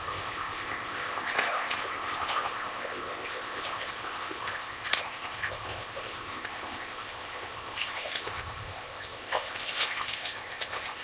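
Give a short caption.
Muddy forest stream flowing with a steady rush of water.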